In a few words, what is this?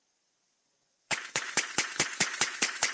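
rifle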